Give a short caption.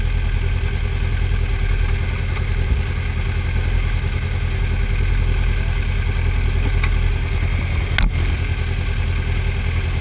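Formula 3 racing car on track, heard from the cockpit as a low, steady rumble of engine and wind with a faint engine note rising now and then.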